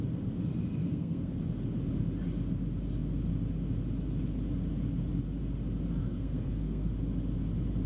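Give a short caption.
Steady cabin noise inside a Boeing 737-800 in flight on descent: the low, even roar of its CFM56 jet engines and the airflow, heard from a window seat by the wing.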